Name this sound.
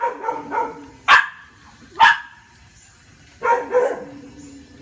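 dog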